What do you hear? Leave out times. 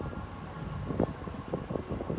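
Diesel engine of an Orion V transit bus running with a steady low drone as the bus creeps forward.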